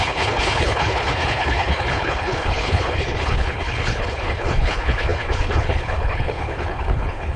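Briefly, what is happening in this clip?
Container freight train of Koki flatcars rolling past slowly, a steady rumble of wheels on rail with scattered clicks and clacks.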